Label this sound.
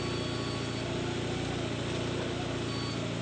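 sawmill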